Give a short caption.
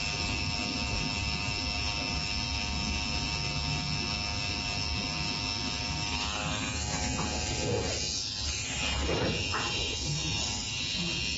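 Permanent makeup pen with a 3-needle cartridge running with a faint, steady buzz while tattooing eyeliner along the lash line.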